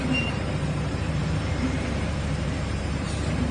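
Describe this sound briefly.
Industrial multi-needle chain-stitch mattress quilting machine running: a steady low mechanical hum with a faint repeating churn and a few sharp clicks.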